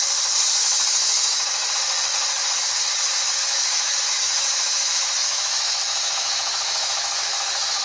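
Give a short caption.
Sawmill band saw cutting lengthwise through a large log, a steady, loud, high-pitched hiss of the blade in the wood over the hum of the machine.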